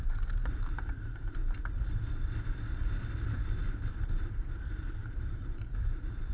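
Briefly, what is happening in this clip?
Steady rumble of wind buffeting the microphone over chop slapping the kayak hull.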